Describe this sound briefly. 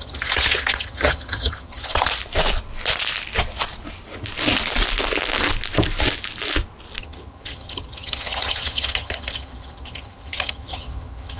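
Snow fizz slime, a glue slime packed with plastic snow granules, being squeezed, stretched and pulled apart by hand, giving irregular runs of fizzing, crackling crunch with short lulls between handfuls.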